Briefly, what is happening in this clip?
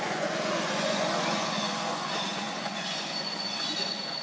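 A motor vehicle passing on the road.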